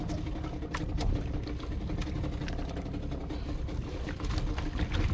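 A boat engine idling steadily under a heavy low rumble, with several short sharp clicks scattered through.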